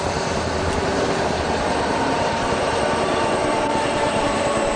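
A helper set of Southern Pacific and Santa Fe diesel-electric locomotives passing close by, engines running with a steady low hum.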